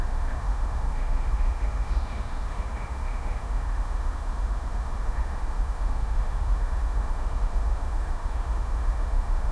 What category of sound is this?
Soundscapes > Nature